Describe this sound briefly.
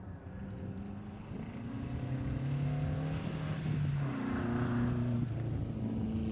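Rally car engines revving hard as cars pass at speed, with the pitch climbing and stepping with gear changes.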